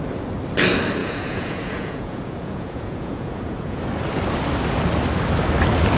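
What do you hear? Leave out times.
Humpback whales blowing at the surface: three sudden, forceful exhalations.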